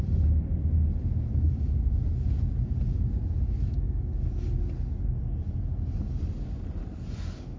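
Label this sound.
vehicle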